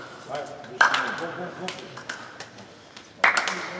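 Men's voices talking in an echoing sports hall, with a few sharp hand claps and slaps as players shake hands, the loudest about a second in and near the end.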